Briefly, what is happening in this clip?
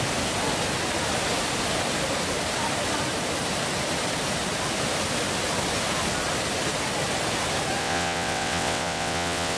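Teerathgarh Falls on the Kanger River, a block-type waterfall dropping in a single plunge into its pool: a loud, steady rush of falling water with no break.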